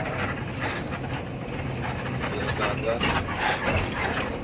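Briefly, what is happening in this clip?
Intercity bus under way, heard from inside the cabin: a steady engine hum and road noise with frequent rattles and clicks from the interior.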